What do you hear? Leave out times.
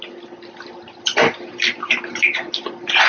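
Close-miked eating: wet mouth smacks and chewing clicks as two people eat fried dumplings.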